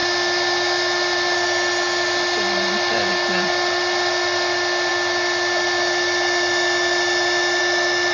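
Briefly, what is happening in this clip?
Embossing heat gun running steadily, a constant blowing noise with a fixed whine, as it melts gold embossing powder on card.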